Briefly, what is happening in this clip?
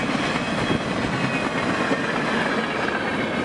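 Freight train cars rolling steadily past up close: a continuous loud rumble and rattle of steel wheels on rail.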